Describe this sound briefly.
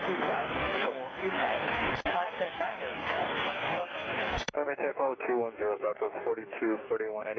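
Air traffic control radio chatter: voices over a narrowband, static-filled aviation radio channel.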